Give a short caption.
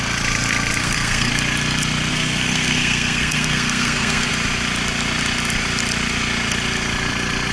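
Suzuki King Quad 750 ATV on rubber track kits, its single-cylinder engine running steadily under way, with the tracks' low rumble and small rattles and clicks from the machine.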